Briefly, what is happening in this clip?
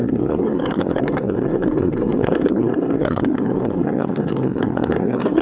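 Steady wind noise on the microphone of a fast-moving road bicycle, mixed with the hiss and spray of its tyres running through shallow floodwater, with scattered small ticks.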